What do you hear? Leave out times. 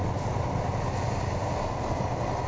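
Heavy truck's diesel engine and tyres heard from inside the cab at highway speed: a steady low drone with road rumble and hiss.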